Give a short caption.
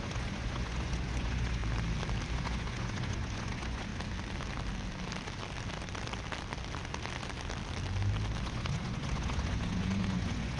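Steady rain falling, an even hiss of drops, with a low rumble underneath.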